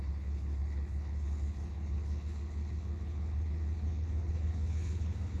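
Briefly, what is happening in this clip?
Canadian Pacific GE diesel-electric freight locomotives passing slowly as the train pulls out, their engines running with a steady low rumble.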